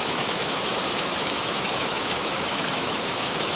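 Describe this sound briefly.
Steady rain falling, an even hiss of many drops that holds at one level throughout.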